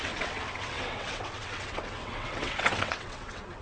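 Bubble-wrapped part being handled, the plastic wrap rustling faintly, with a few small crinkles about three seconds in.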